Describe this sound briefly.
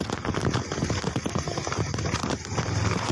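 Open vehicle on the move: a steady low engine hum under heavy wind rushing and buffeting on the phone's microphone. The hum drops out briefly a few times.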